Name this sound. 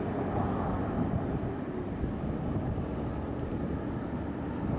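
diesel locomotive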